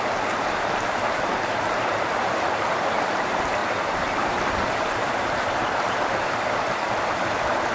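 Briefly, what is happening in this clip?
Small stream waterfall pouring steadily into a pool, a constant even rush of splashing water.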